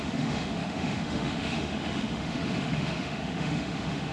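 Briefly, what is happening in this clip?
Freight train of tank cars and covered hoppers rolling past: a steady rumble of steel wheels on rail, with scattered clicks as the wheels cross rail joints.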